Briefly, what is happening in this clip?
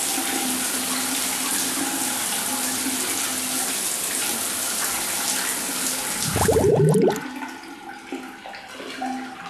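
Steady rushing water.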